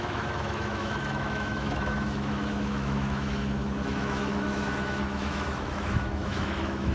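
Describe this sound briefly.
Helicopter circling overhead.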